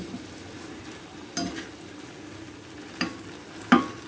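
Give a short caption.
Steel slotted spoon stirring chicken pieces through thick curry masala in a kadai.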